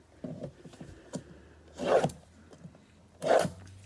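Cardboard trading-card blaster boxes being handled and slid against one another, with two short scrapes about two and three and a half seconds in.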